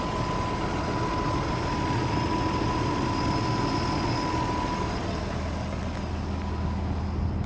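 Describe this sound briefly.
Nissan Skyline engine idling steadily through an aftermarket muffler.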